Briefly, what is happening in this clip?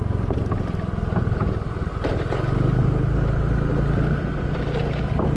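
Motor scooter engine running at low road speed.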